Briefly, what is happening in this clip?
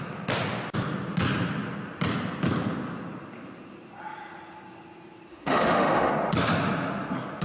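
A basketball bouncing on a hardwood gym floor, each bounce a sharp smack that rings out in the hall's echo. It comes in runs of bounces that get quicker and quieter as the loose ball settles.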